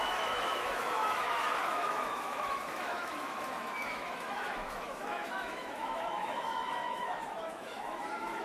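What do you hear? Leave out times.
Boxing crowd shouting and cheering at a knockdown.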